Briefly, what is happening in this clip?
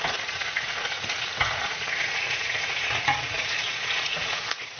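Chicken pieces sizzling in hot oil in a large nonstick frying pan, a wooden spoon stirring and scraping them against the pan.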